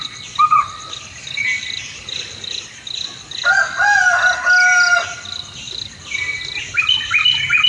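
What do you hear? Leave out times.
Wild birds calling over a steady, high insect drone.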